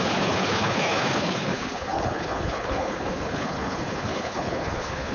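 Creek water rushing steadily over rocks.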